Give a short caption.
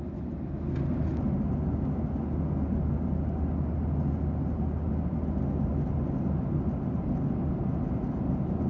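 Steady airliner cabin noise in flight: a constant, loud drone of jet engines and rushing air, heaviest in the low range.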